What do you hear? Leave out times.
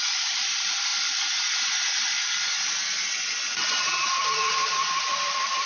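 Horizontal band sawmill blade cutting lengthwise through a large squared timber.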